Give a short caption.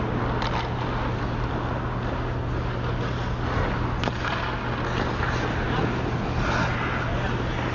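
Ice skate blades gliding and scraping on rink ice: a steady hiss broken by a few short, sharper scrapes, over a steady low hum.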